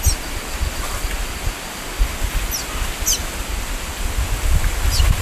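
A small bird giving four short, thin, high chirps, each dropping steeply in pitch, over low bumps and rustling from handling close to the microphone.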